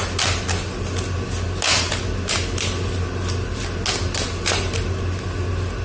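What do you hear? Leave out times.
A deck of oracle cards shuffled by hand: a run of irregular sharp card snaps and taps.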